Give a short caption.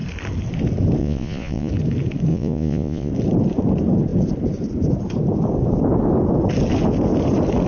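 Bicycle rolling over a gravel path.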